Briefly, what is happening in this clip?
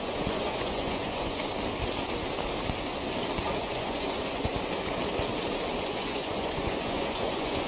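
Steady rain falling, with no single drops standing out.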